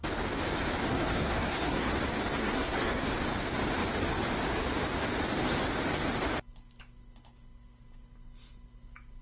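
Steady heavy rain falling on a parking lot, starting and cutting off abruptly after about six seconds. Then a few faint computer mouse clicks.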